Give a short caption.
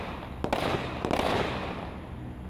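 Brothers Pyrotechnics Wild West 25-shot fireworks cake firing shot after shot.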